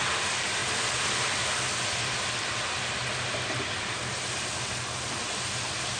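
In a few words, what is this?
frying food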